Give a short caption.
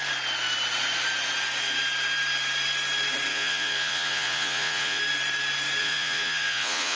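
Random orbital sander running on a slow setting against cherry wood, a steady motor whine over the hiss of the pad.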